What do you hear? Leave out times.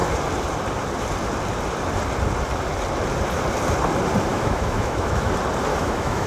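Sea waves breaking and washing over a rocky shore: a steady, unbroken surf.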